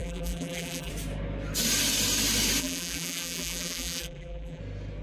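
A steady hiss that starts suddenly about one and a half seconds in and cuts off sharply about two and a half seconds later, over a low background hum.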